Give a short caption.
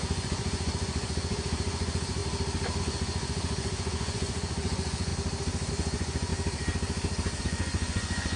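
Large sawmill band saw running steadily while sawing a neem (margosa) log lengthwise into planks: a constant machine drone with a steady low hum under it.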